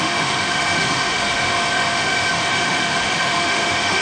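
News helicopter's turbine engine and rotors running steadily on a live aerial camera feed: an even rushing noise with a few steady whining tones.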